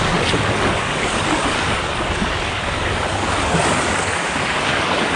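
Steady rushing noise of wind and water, with no clear rhythm and a few faint ticks.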